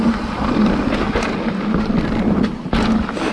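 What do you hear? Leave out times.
Mountain bike rolling over a dirt trail: tyre noise with rattles and sharp clicks and knocks from the bike.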